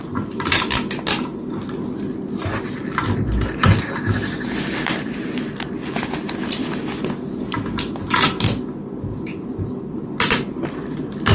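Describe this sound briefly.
Paper pages of a notebook being handled and turned.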